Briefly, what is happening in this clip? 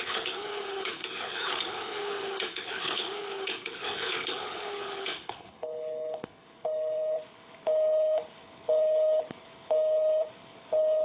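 Rotary dial of a Western Electric 236G payphone being dialled, clicking in quick runs as it spins back after each digit.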